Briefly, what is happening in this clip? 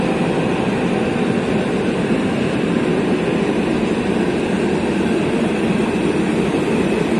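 Freight train of steel-laden flat wagons rolling steadily past, with a continuous rumble and clatter of wheels on the rails.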